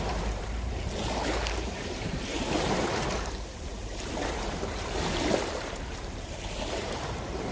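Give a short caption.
Sea water splashing and washing.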